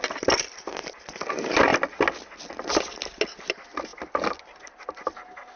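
A clatter of irregular sharp knocks and clicks with short rushes of noise, loudest about one and a half seconds in.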